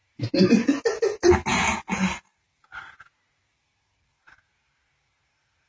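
A man clearing his throat and laughing, a run of short, choppy bursts lasting about two seconds, followed by two faint short sounds.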